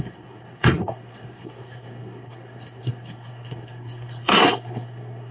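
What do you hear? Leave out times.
Trading cards being handled and set down by hand: three sharp clicks.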